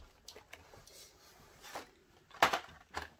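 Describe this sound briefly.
Blister-packed Hot Wheels cars being pulled out of a cardboard case tray and handled: plastic blister packs and card backs clattering and rubbing in irregular clicks.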